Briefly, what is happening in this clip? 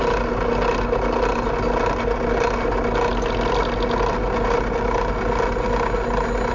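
Benchtop drill press running, its 4.6 mm twist bit grinding into rusty square steel tubing under hard feed pressure: a steady motor hum with the grinding of the cut.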